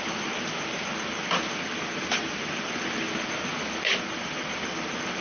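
Steady low hiss of room tone broken by three short sharp clicks, the last and loudest nearly four seconds in.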